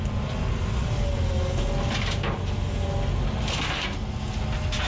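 Excavator's diesel engine running steadily under load, with three short hissing bursts about two, three and a half, and five seconds in.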